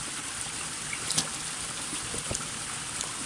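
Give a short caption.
Spring water trickling steadily down a mossy rock face and splashing over cupped hands, with a few brief louder splashes.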